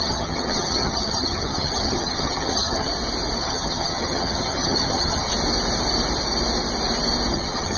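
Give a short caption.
Outdoor insect chorus: a steady, high-pitched, finely pulsing trill.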